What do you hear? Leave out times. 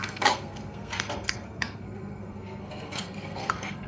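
Irregular light clicks and taps as a Persian cat paws at a remote-control toy mouse on a tile floor: claws and the toy knocking on the tiles. A steady low hum runs underneath.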